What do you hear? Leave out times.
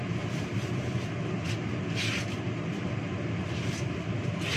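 Dishes and utensils being washed at a kitchen sink: several short clinks and knocks scattered through, over a steady low rumble.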